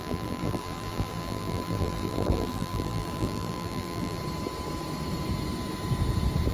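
Steady mechanical drone of an LG Multi V VRF air-conditioning unit running, with a thin steady whine over it. Two brief knocks, a few seconds apart, from hands handling the cable and board.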